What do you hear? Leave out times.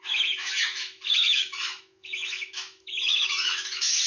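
Pet budgerigars squawking and chattering in a string of short, harsh, buzzy bursts with brief pauses between them.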